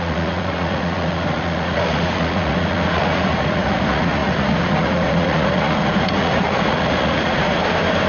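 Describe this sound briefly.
Taiwan Railway DR3100 diesel multiple unit departing.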